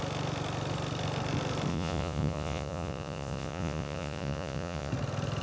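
Small vehicle engine running steadily at low speed while the vehicle rolls slowly along. Its note wavers and breaks up a little over one and a half seconds in, then settles.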